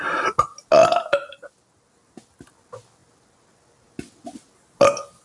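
A man belching on cue: a couple of short burps in the first second or so and another sharp one near the end, with small mouth clicks between.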